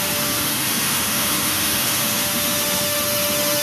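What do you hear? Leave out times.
Wheat flour milling plant running: roller mills and blowers making a loud, steady machine din with a constant mid-pitched hum.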